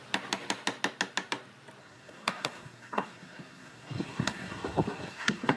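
Chisel being struck to chop a mortise in an old hardwood railway sleeper: a quick run of about seven sharp knocks, a few single knocks, then a denser clatter of knocks near the end.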